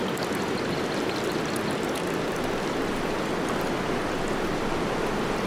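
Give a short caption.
Water rushing and splashing along the side of a moving boat: a steady, even rush with small scattered splashes.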